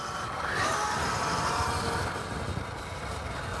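Wind rumbling over the microphone as a 72-volt Sur-Ron electric dirt bike with an upgraded motor accelerates hard, with a faint motor whine rising in pitch.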